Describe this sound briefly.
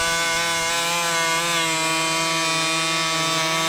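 Big piped and ported two-stroke chainsaw with a tuned expansion-pipe exhaust, cutting through a thick log at high revs.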